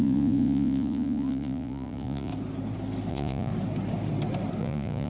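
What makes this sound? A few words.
miniature train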